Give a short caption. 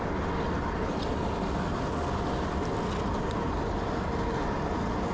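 Boat motor running steadily under a loud, even rush, with faint steady tones.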